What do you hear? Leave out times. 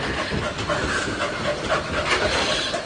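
Dog panting.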